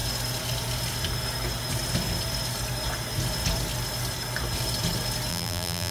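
Kitchen tap running in a steady stream while a plastic cup is rinsed out, cutting off at the end.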